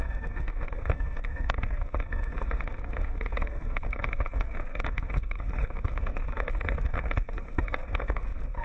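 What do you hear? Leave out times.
Radio-controlled buggy driving over a gravel trail, heard from the camera mounted on it: steady drivetrain whine with constant rattling and clicking from stones under the wheels.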